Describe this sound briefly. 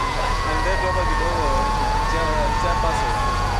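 Emergency-vehicle siren sounding continuously.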